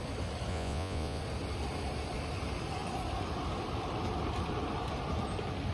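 Garden-scale model train, a diesel locomotive pulling passenger cars, running along an outdoor track with a steady rolling noise.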